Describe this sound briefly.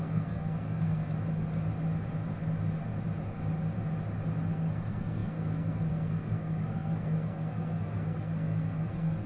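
John Deere tractor's diesel engine running steadily under load while plowing snow, heard from inside the closed cab as a loud, even low drone.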